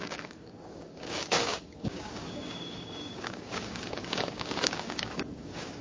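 Plastic produce bag and paper bakery bag crinkling and rustling as groceries are handled in a shopping basket, with a louder rustle about one and a half seconds in. A faint, short high beep sounds about two and a half seconds in.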